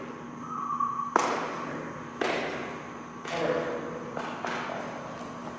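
About five sharp knocks, roughly a second apart, each echoing briefly in a large hall.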